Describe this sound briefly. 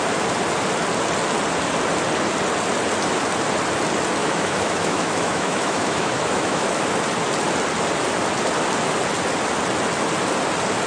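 Steady rain falling: an even, unbroken hiss of raindrops with no thunder.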